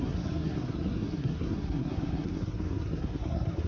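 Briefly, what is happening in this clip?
Motocross motorcycle engines running and revving.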